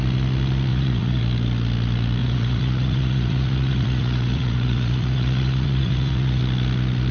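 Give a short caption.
Mahindra eMax 20S HST compact tractor's small three-cylinder diesel running steadily while clearing snow.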